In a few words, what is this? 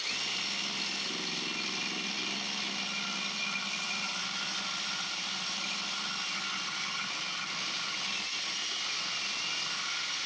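power tool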